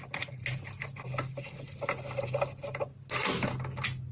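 Small clicks, taps and rattles of metal and plastic hardware being handled and fitted, as a Porsche 968 door catch is assembled and snugged up on the door pillar. There is a sharp louder click about three and a half seconds in, and a smaller one just after.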